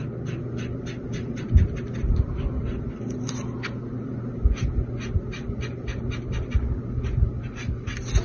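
Ink pen scratching on paper in quick, short strokes, a few a second, with two longer scratchy rustles and a few low thumps.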